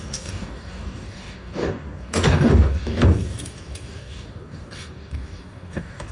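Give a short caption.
Car keys jingling.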